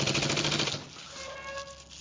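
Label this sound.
sewing machine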